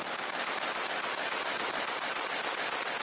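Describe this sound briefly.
Fiber laser engraving a steel Glock 19 slide: a steady, rapid crackling buzz as the pulsed beam ablates the metal.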